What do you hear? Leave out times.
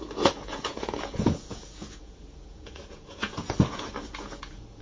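Hands opening the cardboard box and plastic packaging of a Q posket figure.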